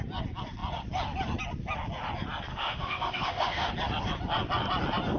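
A flock of grey domestic geese honking, many short calls overlapping continuously, over a steady low rumble.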